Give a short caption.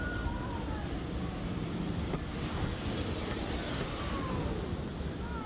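Passenger coaches of a steam-hauled train rolling slowly past along the platform, wheels running on the rails.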